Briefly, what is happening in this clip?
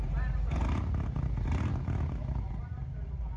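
2021 Harley-Davidson Low Rider S.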